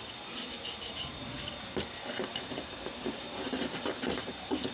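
Gloved hands handling and wiping a small plastic cooling fan: soft rubbing with scattered light clicks and taps, the sharpest about two seconds in and a little after four seconds in.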